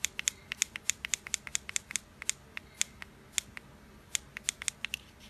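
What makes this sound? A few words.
remote button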